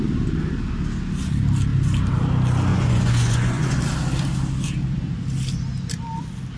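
Low, steady engine hum of a motor vehicle, swelling about one and a half seconds in and fading away near the end, with a few faint light clicks.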